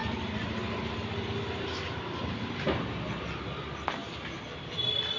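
A motor vehicle engine running with a steady low rumble. There is a sharp click about two and a half seconds in and a brief high-pitched tone near the end.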